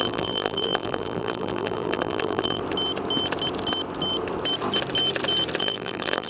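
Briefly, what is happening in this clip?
Steady road and engine noise of a moving car, heard from inside the cabin, with changing pitched tones over it.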